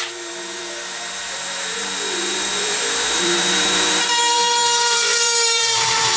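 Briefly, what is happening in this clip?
Handheld rotary tool with a fine bit grinding into weathered copper sheet.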